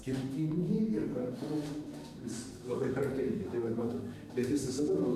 Lithuania, Dusetos, in the art gallery
A. Stauskas speaks about artist S. Sauka